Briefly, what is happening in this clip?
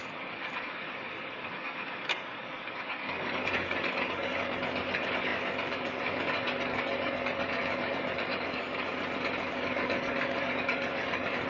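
Milling machine face-milling a drawn steel bar with a carbide-insert face mill, running steadily. It grows louder.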